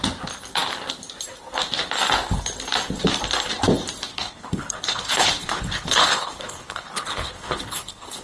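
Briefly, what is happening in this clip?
An American pit bull terrier and a dachshund puppy play-fighting: bursts of dog vocal sounds mixed with irregular scuffles and knocks on a wooden floor.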